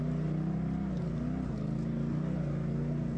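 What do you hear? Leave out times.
Polaris RZR side-by-side engine running at low speed over rocks, its pitch rising and falling with repeated short throttle blips.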